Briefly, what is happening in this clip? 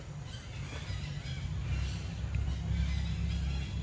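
Birds calling and chirping in the background, many short calls overlapping, some of them cawing, over a steady low rumble.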